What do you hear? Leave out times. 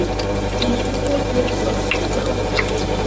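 Pet water fountain running: water trickling from the spout into the bowl over a low steady hum, with small drips and clicks as a cat laps at the stream.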